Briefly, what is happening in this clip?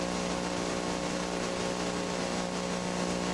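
Steady electrical hum with hiss, unchanging throughout and with no other sound: the empty sound track of a transferred silent home movie.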